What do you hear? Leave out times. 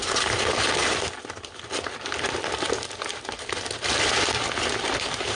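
Kite canopy fabric and bladder being handled and pushed about: irregular crinkling and rustling in stretches, broken by a short silent gap.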